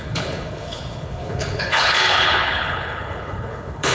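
Steel locking pin being pulled out of the stainless-steel auger feeder's frame. A few light metal clicks, then about halfway through a sudden metallic scrape that rings on and fades away.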